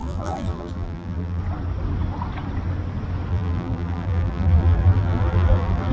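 River water trickling and running along a kayak's hull as it moves through the current, over a steady low rumble that grows louder near the end.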